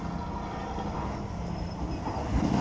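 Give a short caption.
Level crossing alarm ringing steadily.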